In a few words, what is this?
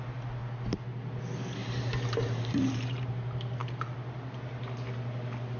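faucet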